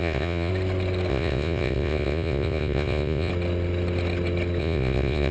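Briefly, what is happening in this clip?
Joyner dune buggy engine, breathing through a Weber 45 DCOE carburettor and a big-tube header, running under load while driving across sand. Its pitch rises and falls gently with the throttle.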